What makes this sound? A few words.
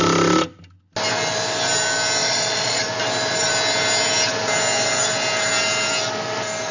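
table saw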